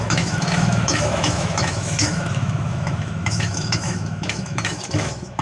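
Metal spatula scraping and stirring whole almonds in a dry kadai as they roast, the nuts rattling against the pan in irregular scrapes and clicks about twice a second. A low steady hum runs underneath.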